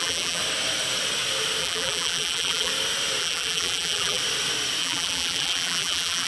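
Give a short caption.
Vacuum generator of a box-gripping vacuum lifter running while it holds a box: a loud, steady hiss with a high whine.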